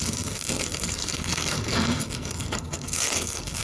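Hands tearing apart a thick slice of toast with a crisp crust, the crust crackling softly as the crumb pulls apart. There is a louder tear about three seconds in.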